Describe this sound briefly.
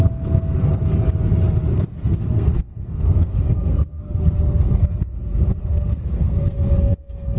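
Cabin noise of an Embraer 195 airliner on landing: a steady low rumble with the whine of its turbofan engines, which slowly falls in pitch as the jet comes down onto the runway and starts its rollout. The sound cuts out briefly many times.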